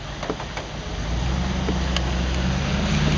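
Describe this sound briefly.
City street traffic sound: a vehicle engine hums steadily under a hiss of passing traffic on wet roads, with a few light clicks.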